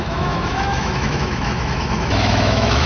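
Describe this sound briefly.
Formula Offroad buggy's engine revving hard on a steep hill climb.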